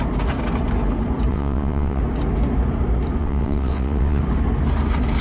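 Red paper McDonald's fry carton rustling and scraping as fries are picked out of it and eaten, with scattered soft clicks, over a steady low rumble in the car cabin.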